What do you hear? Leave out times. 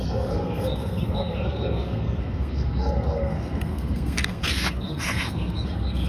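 Outdoor ambience: birds chirping in the background over a steady low rumble.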